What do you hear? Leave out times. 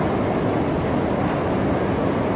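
A chicken-feet skin-peeling and processing line running, with machinery and water churning in its stainless steel tanks. It makes a steady, even noise with no distinct knocks or rhythm.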